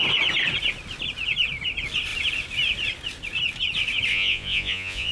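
A brooder full of week-old Ross broiler chicks peeping continuously, many short high chirps overlapping into a steady chorus, a little louder in the first second.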